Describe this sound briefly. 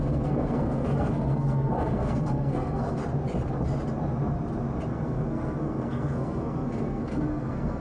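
Electric tram running along its track, heard from inside the driver's cab: a steady motor hum over wheel-on-rail noise with faint clicks.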